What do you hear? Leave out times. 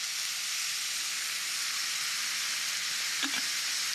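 Sausage and rice sizzling hard in a hot cast iron skillet set in campfire coals.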